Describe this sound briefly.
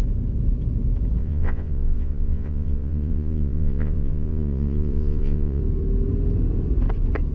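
Toyota 86's flat-four engine and road rumble heard inside the cabin while driving. The engine note rises several times as the car accelerates, with a few sharp clicks.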